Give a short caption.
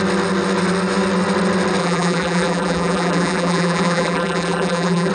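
Multirotor camera drone flying, its motors and propellers giving a steady whirring hum.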